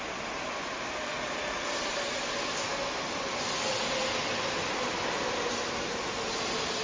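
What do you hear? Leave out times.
Metro train coming out of the tunnel and pulling into an underground station.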